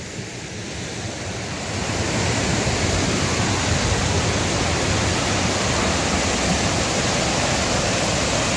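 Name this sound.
waterfall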